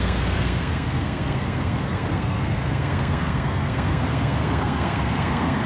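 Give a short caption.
Steady, broad jet roar of an Airbus A320-216's CFM56 engines as the airliner passes at a distance.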